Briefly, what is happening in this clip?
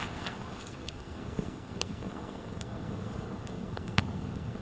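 Small twig campfire crackling.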